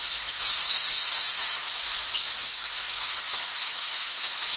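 A hailstorm with heavy rain pelting corrugated roofs and a tiled porch: a loud, dense, steady hiss with many sharp ticks of hailstones through it.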